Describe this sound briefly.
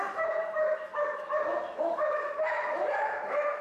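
A dog giving a near-continuous run of high-pitched barks, yips and whines.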